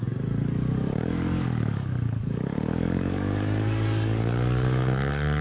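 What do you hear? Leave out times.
Honda Beat automatic scooter's stock single-cylinder engine breathing through a DOS aftermarket racing exhaust.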